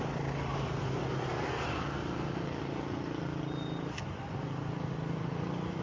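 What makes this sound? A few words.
motor scooter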